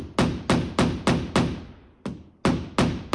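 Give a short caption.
Hammer driving nails into the wooden fly rafter at the gable peak.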